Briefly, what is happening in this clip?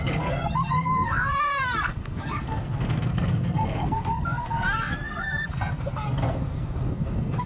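Wild mouse roller coaster car running along its track with a steady low rumble, through the lift hill and the turns on the top level. Several short high-pitched squeals that rise and fall come at intervals over it.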